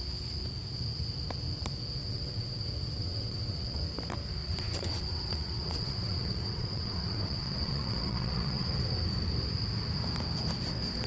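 Crickets trilling steadily on one high note, with a few sharp clicks and knocks scattered through, the loudest cluster near the end.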